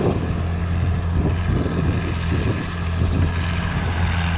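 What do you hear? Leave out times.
Massey Ferguson 8470 Dyna-VT's six-cylinder SISU 84CTA diesel running steadily under load while pulling a Köckerling Allrounder 900 tine cultivator.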